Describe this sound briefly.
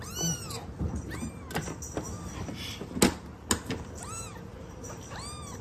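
Young kitten mewing repeatedly.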